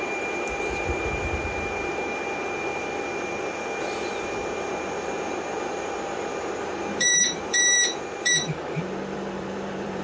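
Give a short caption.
A resin 3D printer's Z-axis stepper motor lowering the build platform to its home position, a faint steady hum with a thin high whine.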